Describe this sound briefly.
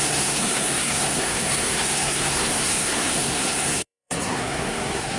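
Diced vegetables sizzling steadily in a pot as they sauté.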